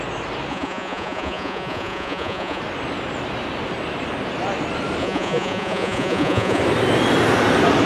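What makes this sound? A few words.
train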